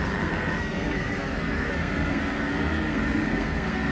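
Corded electric hair clippers running with a steady buzz while trimming along the beard and up at the hairline.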